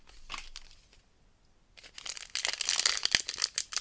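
The plastic wrapper of a 2024 Score football card pack crinkling and tearing as it is pulled open by hand. There are a few light handling rustles at first, then dense continuous crinkling from about halfway through.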